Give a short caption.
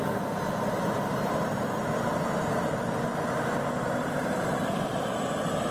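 Model gas-turbine engine of a radio-controlled CH-53A scale helicopter running on the ground with its rotors turning. It gives a steady whine that climbs slowly in pitch over a dense rushing noise.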